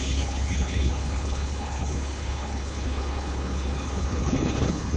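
Heavy machinery's warning beeper sounding in short, even pulses, about two a second, over the steady low drone of an engine.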